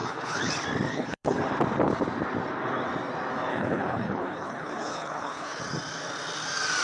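Brushless electric motor of a Strada XT EVO RC truck whining as it revs up and down, its pitch rising and falling, over a steady rushing noise as the wheels spin through snow.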